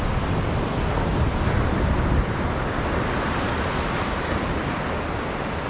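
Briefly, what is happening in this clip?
Small waves breaking and washing up on a sandy beach, with wind buffeting the microphone as a steady low rumble.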